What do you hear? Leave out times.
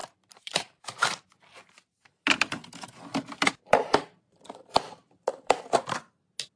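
Plastic packaging and containers being handled up close.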